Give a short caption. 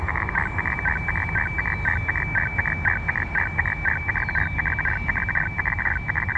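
Shortwave radio weather fax signal from the New Orleans broadcast, heard through a Tecsun PL-990x portable receiver's speaker in upper sideband.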